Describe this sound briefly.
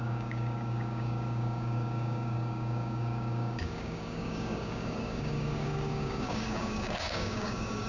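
A steady low hum with held tones runs under milk being poured over ice in plastic cups.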